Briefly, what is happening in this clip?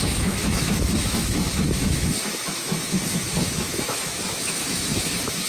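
Steam locomotive hissing steam steadily.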